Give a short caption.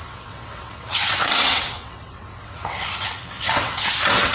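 Pages of a hardcover textbook being opened and flipped by hand: a string of short papery swishes and rustles.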